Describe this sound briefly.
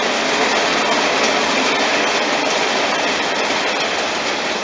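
Märklin gauge 1 HR Pacific model locomotive and its two cars running on metal track, a steady rolling clatter of wheels on the rails.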